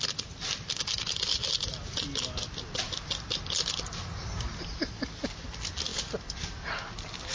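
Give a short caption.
Packet crinkling and rustling as a seasoning sachet is cut open and shaken over a pot.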